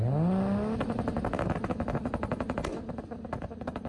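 Single-turbo 2JZ straight-six engine revving up sharply over about a second, then held at steady revs against a launch limiter with rapid crackling and popping, building boost while staged for a drag launch.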